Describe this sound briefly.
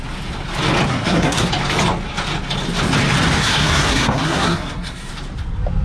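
Knocks and scraping as a metal washing machine or dryer is shoved into the cargo bay of a van, in several bursts, over a low steady hum.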